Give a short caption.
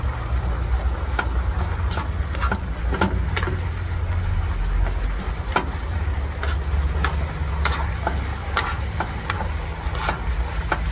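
Chicken tocino sizzling in a frying pan while metal tongs stir it.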